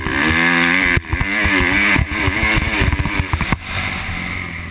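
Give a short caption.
Motocross bike engine revving hard and dropping back again and again as the rider accelerates, shifts and brakes around the track. Choppy wind noise buffets the helmet-mounted microphone throughout.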